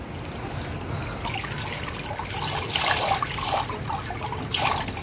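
Swimming-pool water trickling and splashing at the pool edge as a swimmer moves in the water, getting busier from about a second in with small surges of splashing.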